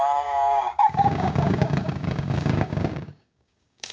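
Fisher-Price Bounce & Giggle Cow toy playing its built-in sounds: a drawn-out pitched call lasting about a second, then about two seconds of giggling. A short click follows near the end.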